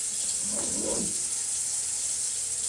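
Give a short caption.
Kitchen faucet running into the sink, a steady hiss of water.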